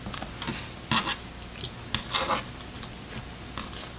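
Clear slime being pressed and folded by hand over crushed eyeshadow and glitter, giving quiet, irregular sticky crackles, the strongest about a second in and again around two and a half seconds.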